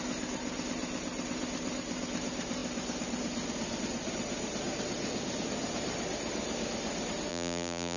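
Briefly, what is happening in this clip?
Richpeace multi-needle shuttle quilting machines running steadily: a dense, fast mechanical clatter from the needle bars stitching, with a steady high hiss over it.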